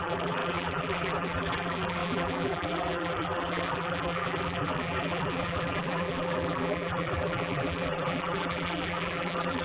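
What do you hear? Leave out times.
Continuous road traffic noise from passing motor vehicles.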